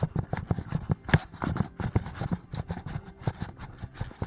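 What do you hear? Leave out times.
Footsteps of a hiker on a trail, mixed with knocks and rubbing from the handheld camera: a dense, irregular run of crunches and knocks.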